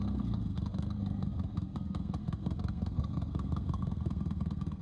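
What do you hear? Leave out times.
Vintage British motorcycle engines, Vincent and Triumph twins, running close by, with the throttle blipped now and then so the pitch rises and falls.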